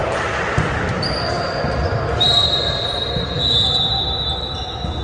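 Indoor volleyball being played in a large echoing gym: ball contacts and players' voices over the hall's reverberation. A high, steady squeal comes in about a second in and another about two seconds in, lasting to the end.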